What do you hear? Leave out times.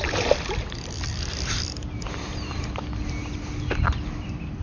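A hooked largemouth bass splashing and thrashing at the water's surface as it is played toward the bank, over rustling and handling noise.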